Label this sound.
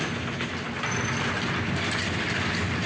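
garage door opener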